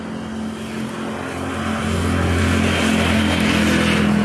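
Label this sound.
engine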